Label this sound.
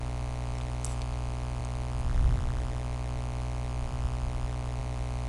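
electrical hum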